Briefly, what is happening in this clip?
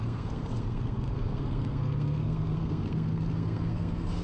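Steady low engine drone with wind on the microphone.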